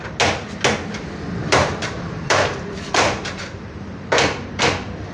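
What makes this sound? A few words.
kitten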